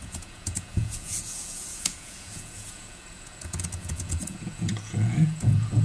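Typing on a computer keyboard: irregular key clicks, busiest about three and a half to five and a half seconds in.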